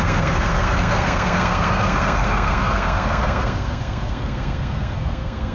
main bus station, bay 10, Poznań